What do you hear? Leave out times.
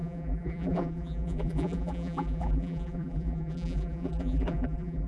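Knocks and clicks of gear being handled on a fishing kayak, over a steady low rumble of wind and water.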